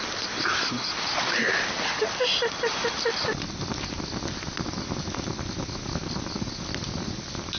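Wood fire crackling, with a sharp pop every second or two over a soft steady hiss.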